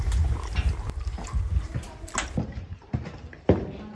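Phone microphone handling and rubbing noise, with a low rumble, as someone clambers through a rocky cave passage. Two sharp knocks, the second about three and a half seconds in.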